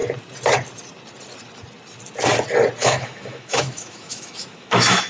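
Kitchen knife chopping king oyster mushroom tops on a bamboo cutting board: a few sharp knocks of the blade on the board at irregular intervals. Near the end comes a slightly longer stroke as the blade is swept flat across the board to gather the chopped pieces.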